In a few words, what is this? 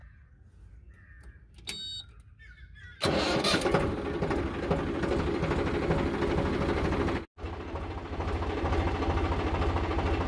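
tractor engine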